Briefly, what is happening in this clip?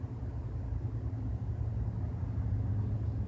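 Steady low rumble of background noise.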